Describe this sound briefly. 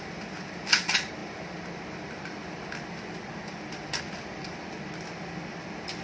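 A small plastic mint box being handled.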